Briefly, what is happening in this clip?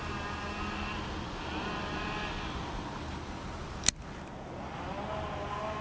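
Baitcasting reel being cranked in after a strike, its gears giving a faint wavering whine, over a steady low rumble.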